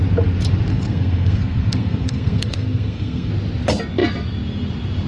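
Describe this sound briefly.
Street ambience with a steady low rumble of road traffic, dotted with small clicks and clinks of utensils and bowls.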